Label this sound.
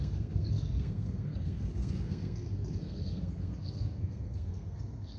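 birds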